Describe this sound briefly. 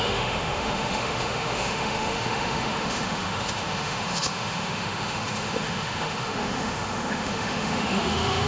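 New Holland tractor's diesel engine running steadily while it drives a tractor-mounted hydraulic sugarcane harvester through standing cane.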